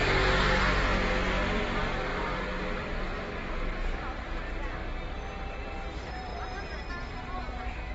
彰武路, Yangpu District - in the Street
University nearby streets, And from the sound of the crowd, Traffic Sound, Binaural recording, Zoom H6+ Soundman OKM II
Yangpu, Shanghai, China